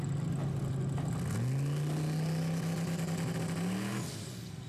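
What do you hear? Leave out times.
Drag-racing Jeep engine held at high revs on the starting line: a steady drone.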